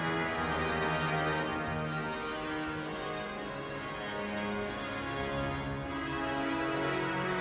Organ in the Église Saint-Gervais-Saint-Protais, Paris. Binaural recording